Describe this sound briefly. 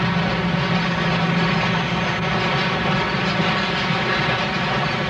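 Steam locomotives working, a loud steady mechanical rumble with no separate exhaust beats.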